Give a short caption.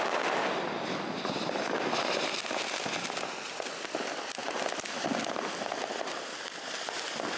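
Soaring Spirit cone fireworks fountain burning: a steady rushing hiss shot through with many fine crackles as it throws up sparks.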